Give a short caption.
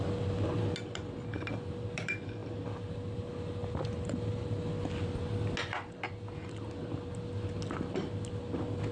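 Close-miked eating of ice cream: a metal spoon scrapes and clinks against a glass dessert bowl, several clinks ringing briefly, between wet biting and chewing mouth sounds. A steady faint hum runs underneath.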